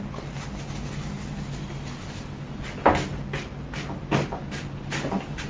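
Wide flat watercolour brush sweeping back and forth across wet watercolour paper. The short swishing strokes start about halfway through and come about two or three a second, the first the loudest.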